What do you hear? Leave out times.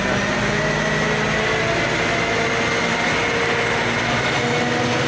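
Crane engine running steadily, its pitch shifting up and down a few times.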